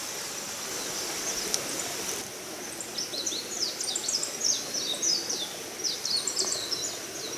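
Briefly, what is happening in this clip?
Wild birds singing in bursts of short, rapid high chirps over a steady high-pitched insect drone.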